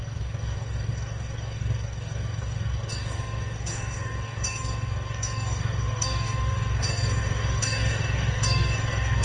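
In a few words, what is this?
locomotive bell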